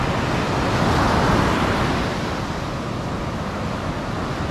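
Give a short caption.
Surf breaking and washing up a sandy beach: a continuous rushing hiss that swells with each breaker and eases between them.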